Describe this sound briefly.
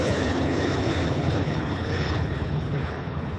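Boeing 747-400 freighter's four turbofan engines at takeoff thrust during the initial climb: a loud, steady roar with a faint high whine in it, slowly fading as the jet climbs away.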